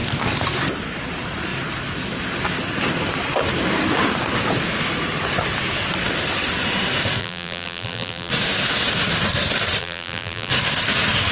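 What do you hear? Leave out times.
N-gauge model train running along sectional track.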